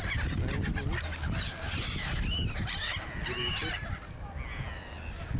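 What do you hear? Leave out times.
A flock of black-headed gulls and mallards calling while they are fed: many short, harsh cries overlapping.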